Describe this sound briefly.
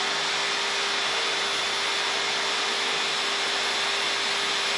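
Small CNC router spindle running at a steady high speed while its bit carves lettering into a board, a constant whine over the rushing of dust-extraction suction at the bit.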